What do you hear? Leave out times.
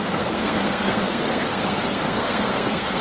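Small mountain stream cascading over rock, a steady, even rush of water.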